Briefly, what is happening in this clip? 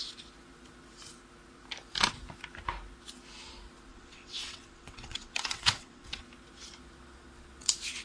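Paper notebook pages being handled and turned: scattered soft taps and rustles, with a few longer swishes of paper as pages are flipped.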